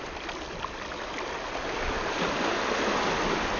磯崎村, Fengbin Township - Small pier
Small pier, sound of water streams, The weather is very hot
Zoom H6 MS+ Rode NT4
Hualien County, Fengbin Township, 花東海岸公路